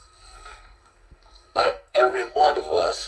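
Speech: after a quiet stretch of about two seconds, a man's voice starts speaking.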